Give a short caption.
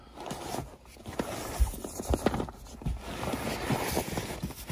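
Sleeping bags and a deflated Exped air mattress rustling and thumping as they are shifted and pulled out by hand, with irregular knocks of handling.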